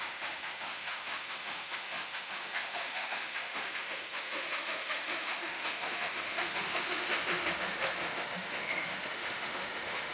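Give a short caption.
Darjeeling Himalayan Railway Class B narrow-gauge steam locomotive hissing steam.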